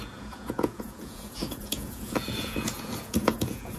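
Scattered light clicks and taps of a bare slot-loading DVD drive being handled and fitted into the Apple USB SuperDrive's casing.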